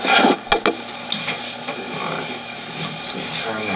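Two sharp clicks in quick succession about a second in, over faint handling noise and low murmured voices.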